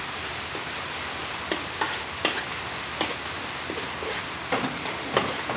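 Spice paste sizzling in hot oil in a steel wok while a metal spoon stirs it, with several sharp clinks and scrapes of the spoon against the pan.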